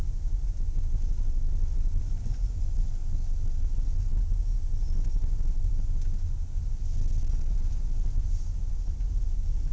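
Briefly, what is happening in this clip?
Wuppertal Schwebebahn suspended monorail car running along its overhead steel rail, heard from inside the car as a steady, loud low rumble, with a few faint ticks.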